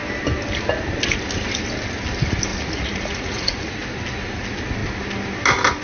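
Water poured from a bowl into a rice cooker's inner pot over rice and diced pumpkin, splashing and trickling, with a few small clicks and a sharp double knock near the end.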